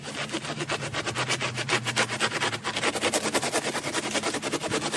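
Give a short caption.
Rapid, rhythmic rasping strokes of a serrated blade sawing through the dry, fibrous dead base of an old elkhorn fern, cutting away the built-up dead layer to expose new roots.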